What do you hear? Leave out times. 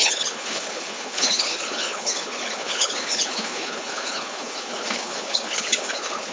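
Short, high, squeaky chirps, like small birds, come again and again over a steady rush of river water, with scattered sharp splashes and knocks from swimmers in the pool.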